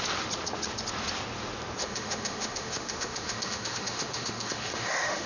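Thinning shears snipping through a Shih Tzu puppy's coat in quick runs of light clicks, several a second, pausing briefly about one and a half seconds in, as the coat is blended. A short soft noise near the end.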